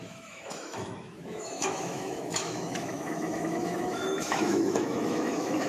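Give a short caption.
Automatic tube tape-wrapping machine running, with scattered sharp clicks and knocks from its mechanism.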